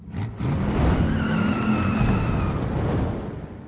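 Car engine revving hard with tires squealing, as in a burnout, starting with a sharp click and fading out over the last second.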